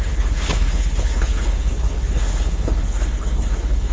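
Truck driving slowly along a dirt forest track: a steady low rumble of engine and tyres, with a high wind hiss and a few faint ticks.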